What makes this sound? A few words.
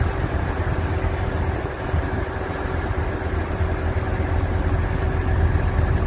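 engine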